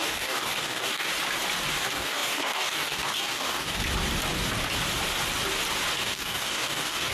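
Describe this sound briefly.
Steady rain hissing, with scattered sharp drop ticks.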